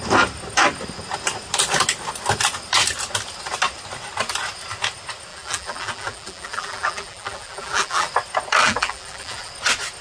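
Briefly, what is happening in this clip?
Scattered light taps and knocks at an irregular pace, over a faint steady high-pitched insect buzz.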